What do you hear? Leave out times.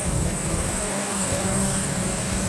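DJI Phantom quadcopter's motors and propellers buzzing in flight, heard from the camera slung beneath it. The pitch drifts up and down as the motor speeds change while it manoeuvres, with wind noise on the microphone.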